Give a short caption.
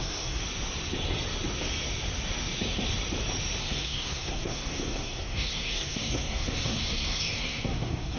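Freight train passing on the rails.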